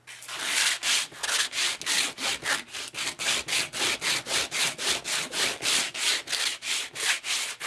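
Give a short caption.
Curved drawknife shaving a wooden log clamped in a vise: repeated scraping strokes, first uneven.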